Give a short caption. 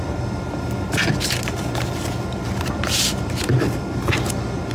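Paper and cardstock being handled and slid across a craft mat: a few soft rustles and light taps.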